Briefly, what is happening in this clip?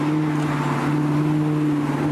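Two Maserati cars pass one after the other.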